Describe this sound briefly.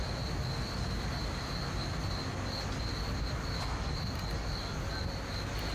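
Diesel-electric locomotive (CNR CKD8G) approaching from a distance, its engine a steady low rumble, with insects trilling continuously in a high, pulsing tone.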